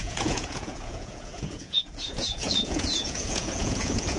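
Pigeons flapping their wings as they fly in and land on the loft roofs. About two seconds in there is a quick run of short, high chirps from a small bird.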